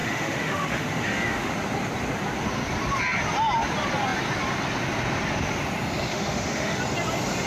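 Ocean surf breaking and washing up the beach in a steady rush, with faint distant voices and a brief shout about three and a half seconds in.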